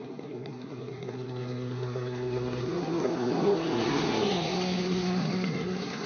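Campion Chase 300 speedboat's engine at speed making a close pass, with the rush of its hull and spray on the water. It grows louder to a peak about three and a half seconds in, then its note drops in pitch as it moves away.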